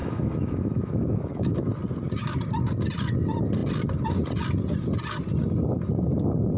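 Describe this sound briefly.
Wind and road rumble on a microphone riding on a moving bicycle's handlebars, with frequent sharp clicks and rattles from the bike.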